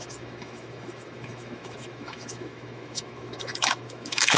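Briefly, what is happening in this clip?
A foil wrapper of a 2020 Bowman baseball card pack being torn open and crumpled.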